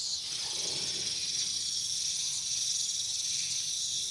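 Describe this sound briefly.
Water spraying from a garden hose onto potted seedlings.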